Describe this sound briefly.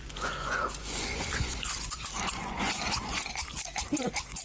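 Close-miked mouth sounds of biting, licking and chewing a giant gummy candy: wet smacks, clicks and sticky tearing, irregular throughout.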